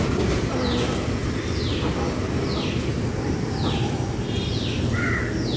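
A bird calling a short falling chirp about once a second, over outdoor ambience, with a louder low jumble of sound in the first half-second.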